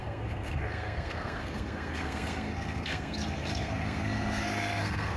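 Wind rumbling on the microphone outdoors, with the hum of a passing motor vehicle's engine rising from about halfway through and fading near the end, and a few short bird chirps in the middle.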